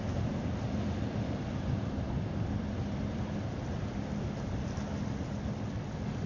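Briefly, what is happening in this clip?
Steady engine drone of a small river cargo boat passing close, with the rush of its bow wave along the hull.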